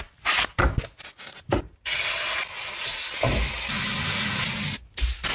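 Plastic wrap crackling as a packaged raw steak is opened. About two seconds in, a steady sizzle starts: a steak searing in a hot frying pan with butter. The sizzle briefly drops out near the end.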